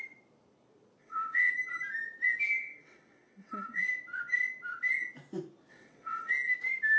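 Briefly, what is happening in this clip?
A man and a cockatiel whistling the same short tune as a duet.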